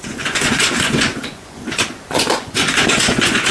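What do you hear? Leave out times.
Screwdriver turning the screws of a switch wall plate back in.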